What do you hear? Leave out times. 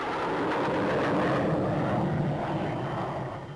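Jet aircraft flying past.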